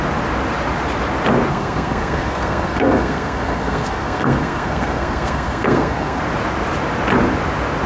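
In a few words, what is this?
footsteps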